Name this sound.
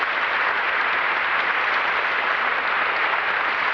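audience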